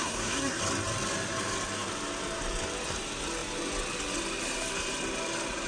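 Traxxas TRX-4 RC crawler's electric motor and geared drivetrain whining steadily as it crawls.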